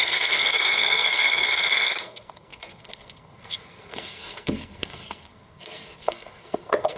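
Bell & Howell 624 EE Autoset 8 mm movie camera's spring-wound clockwork motor running with a steady whirr for about two seconds, then stopping. After it come scattered clicks and rattles of the camera being handled, with a few sharper clicks near the end.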